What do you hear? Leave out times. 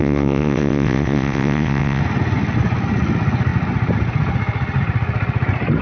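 Motorcycle riding over a sandy riverbed, its engine mixed with heavy wind rumble on the microphone.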